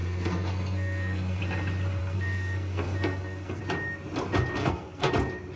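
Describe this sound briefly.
Komatsu PC210 excavator's diesel engine running steadily under digging load, with its warning alarm beeping over and over.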